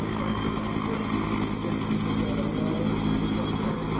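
Canadian Forces UH-1 Huey helicopter in flight, its rotor and turbine engine running with a steady drone.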